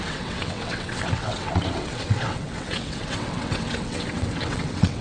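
Black nitrile-gloved hands patting and pressing spice rub onto the skin of a raw whole chicken: faint, irregular soft pats and squishes of wet skin, with light glove rustle.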